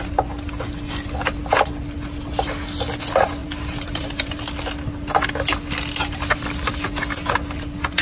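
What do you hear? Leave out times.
Scattered clicks and metallic clinks from a socket ratchet and the 10 mm thermostat-cover bolts being undone and handled, over a steady low hum.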